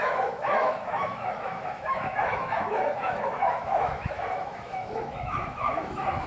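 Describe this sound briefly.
Dogs barking and yipping without a break, the calls overlapping one another.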